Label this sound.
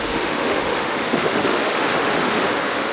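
waves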